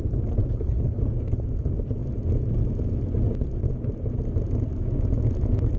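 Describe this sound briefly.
Wind buffeting the microphone of a camera riding along on a moving mountain bike: a steady, loud low rumble, with scattered short knocks and rattles from the bike over the ground.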